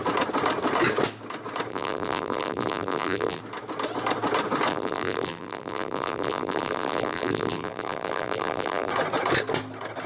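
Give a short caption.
1915 Fairbanks-Morse Model Z hit-and-miss engine running under its governor.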